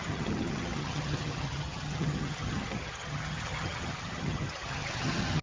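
Wind buffeting the microphone over the steady wash of Caspian Sea waves on the shore. The sound breaks off abruptly near the end and comes back louder.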